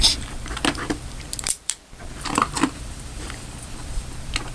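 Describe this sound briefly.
A dog's collar tags jingling in small, irregular bursts as it noses and paws at a rolled towel, with soft rustling of the cloth.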